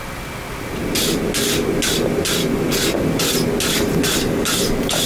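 Steel wire brush scrubbed back and forth over red-hot leaf-spring steel on the anvil, knocking off forge scale: about ten quick scraping strokes, some two and a half a second, starting about half a second in.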